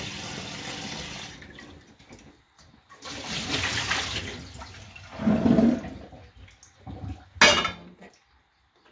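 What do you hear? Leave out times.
Kitchen tap running into a small metal saucepan in the sink.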